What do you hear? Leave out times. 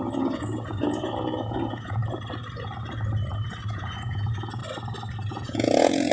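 Dirt bike engines: a low, steady idle throughout.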